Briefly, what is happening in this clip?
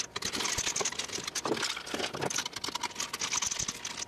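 Small plastic and metal parts of a hand-dryer motor assembly being handled and taken apart: a run of light clicks, rattles and rustling.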